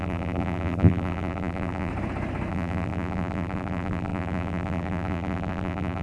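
Farm tractor's diesel engine idling steadily, with a single sharp knock about a second in.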